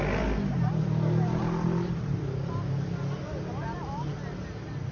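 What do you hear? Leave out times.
A motor vehicle's engine passing close by.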